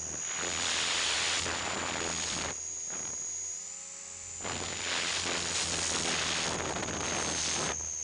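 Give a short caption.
Align T-REX 500 electric RC helicopter heard from its own nose: a steady high motor-and-gear whine over the rotor's hum, its pitch stepping a few times as the head speed changes.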